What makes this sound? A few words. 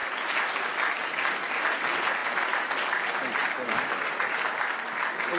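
applause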